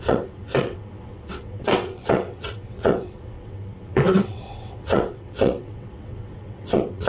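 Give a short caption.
Broad-bladed kitchen knife chopping peeled garlic cloves on a wooden cutting board.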